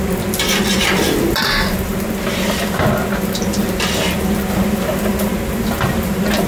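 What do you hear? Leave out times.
Gloved hands tossing and mixing seasoned chamnamul greens in a large stainless-steel bowl, with leaf rustling and scattered knocks against the metal bowl.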